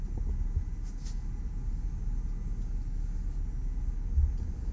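The 2008 Porsche Cayman S's flat-six engine idling: a low, steady rumble with a brief surge near the end.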